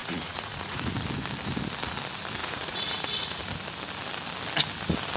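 Steady rain falling on a wet paved road, with two short knocks about four and a half seconds in.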